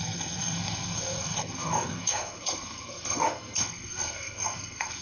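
Steel spoon stirring thick mutton keema in a kadai, scraping through it and knocking against the pan with several sharp clicks, the loudest nearly four seconds in.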